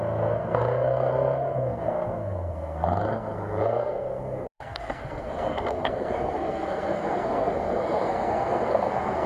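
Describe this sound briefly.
Off-road 4x4 engines at work.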